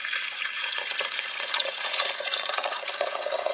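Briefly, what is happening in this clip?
A thin stream of hot water pouring into a glass teapot onto tea bags, splashing steadily.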